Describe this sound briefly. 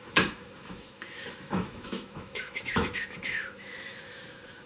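Handling noise of clicks and taps.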